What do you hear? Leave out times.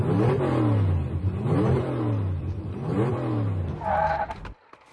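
Engine revving sounds for a toy car.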